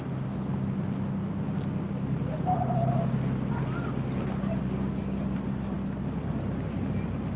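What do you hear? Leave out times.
Low, steady engine drone of a boat on the harbour water, with faint voices in the background.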